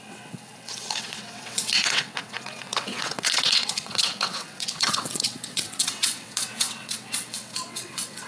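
A dog crunching and gnawing a hard dental chew: loud crunches about two seconds in, then steady chewing clicks at about three a second.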